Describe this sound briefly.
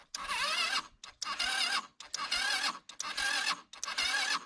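Animals calling in two spells of loud, repeated calls with a quieter stretch between.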